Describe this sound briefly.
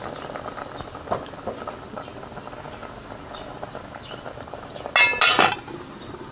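Pot of water boiling softly on a charcoal stove.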